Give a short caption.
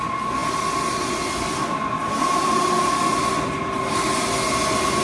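Garros RT-1801 wide-format inkjet printer printing.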